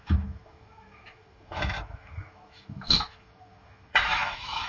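A spatula knocking lightly against a metal kadai of hot mustard oil, a few separate clicks with the sharpest about three seconds in, then about a second of scraping as it is stirred through the oil near the end.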